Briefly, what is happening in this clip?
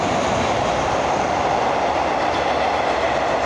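SRT Alsthom ALS-class diesel-electric locomotive ALS.4136 hauling a passenger train through the station on the elevated track.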